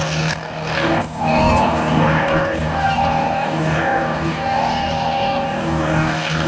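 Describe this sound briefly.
Petrol strimmer (brush cutter) engine running steadily as its line cuts through grass and weeds, the engine note dipping briefly a few times.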